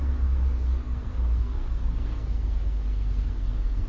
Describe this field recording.
A rooster call, the bells and some sunday noon ambience at the Saint-Corneille church. Drauffelt, St. Cornelius-Kirche, Glocken, Ein Hahnenruf, die Glocken und etwas Sonntagmittag-Atmosphäre bei der St. Cornelius-Kirche. Drauffelt, église, cloches, Un coq chante, le son des cloches et l’ambiance d’un dimanche midi à l’église Saint-Corneille. Project - Klangraum Our - topographic field recordings, sound objects and social ambiences